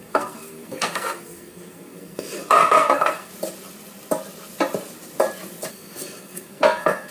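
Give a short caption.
Wooden spoon stirring arborio rice in a stainless steel pot: irregular scrapes and knocks of the spoon against the pot.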